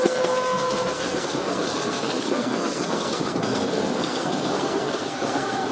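Electric suburban local train (EMU) running on the rails: a horn blast, slightly falling in pitch, dies away about a second in, leaving the steady rumble and rail noise of the moving train.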